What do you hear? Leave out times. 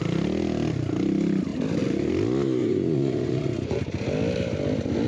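Kawasaki KLX140 dirt bike with a 170cc big bore kit, its single-cylinder four-stroke engine revving up and dropping back several times as it works along a rough trail.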